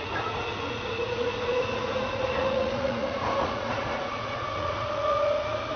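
Tokyo Metro 16000 series electric train, 2nd batch with a Toshiba IGBT inverter and permanent-magnet synchronous traction motors, accelerating, heard from inside the car. The motor and inverter whine rises steadily in pitch over the running and rail noise.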